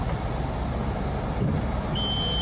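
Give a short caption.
Kubota SVL95-2S compact track loader's four-cylinder turbo-diesel running under load as the machine tracks and turns on sand.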